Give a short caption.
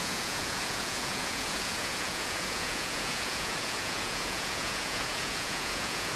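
Waterfall.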